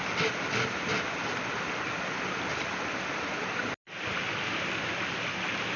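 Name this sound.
stream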